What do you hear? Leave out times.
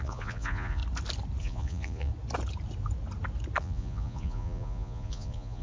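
Trapped fish thrashing in a shallow hole of muddy water: scattered wet splashes, slaps and squelches over a steady low rumble.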